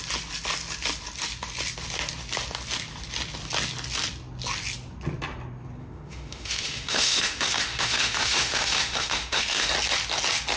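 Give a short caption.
Hand-held pepper grinder being twisted, a rapid gritty crackle as peppercorns are ground. It comes in two bouts.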